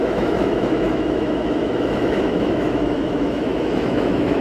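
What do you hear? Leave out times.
R160A New York City Subway train pulling into the station and slowing to a stop: a steady rumble of wheels on rail, with high whining tones that step in pitch as it brakes.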